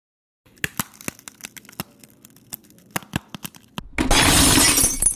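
Glass cracking in a series of sharp ticks and cracks starting about half a second in, then shattering loudly for about a second near the end.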